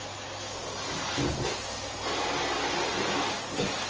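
Vacuum cleaner running with a steady suction hiss as its wand works along a high shelf. The suction noise swells in the middle, and there are two dull knocks, about one and a half seconds in and near the end.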